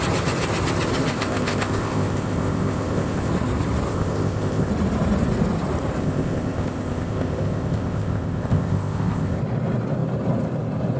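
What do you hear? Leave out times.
D&S Odyssey soft-touch car wash heard from inside the car.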